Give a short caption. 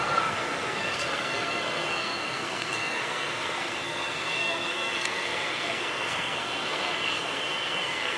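Twin turbojet engines of an EA-6B Prowler running at low power on the ground: a steady jet whine with several high tones over a broad rush.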